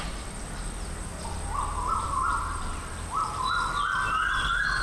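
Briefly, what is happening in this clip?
Several birds singing and calling.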